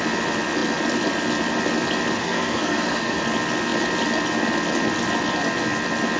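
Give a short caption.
Thermomix kitchen appliance running steadily at whipping speed, churning chilled cream into whipped cream, with a constant whir.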